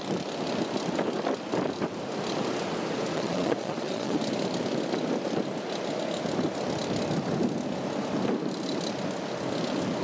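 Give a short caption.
Storm wind and surf making a steady, loud rushing noise, with gusts buffeting the microphone.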